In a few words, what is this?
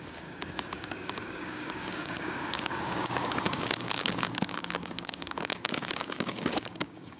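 plastic bag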